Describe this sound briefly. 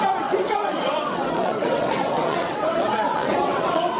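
Ringside boxing crowd talking and shouting over one another, many voices at once with no let-up.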